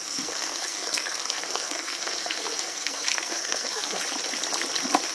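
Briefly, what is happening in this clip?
A steady high-pitched hum under scattered small clicks and rustles.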